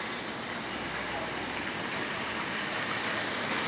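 Steady street traffic noise, an even hum of vehicles on the road, growing slightly louder near the end.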